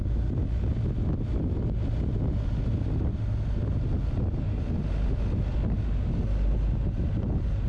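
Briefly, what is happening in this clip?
BMW R1250 GS's 1254 cc boxer twin engine running under way.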